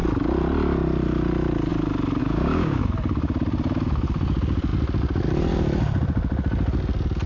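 Dirt bike engine revving up and down under load on a steep climb, then dropping to a steady low idle about two and a half seconds in as the bike comes to a stop.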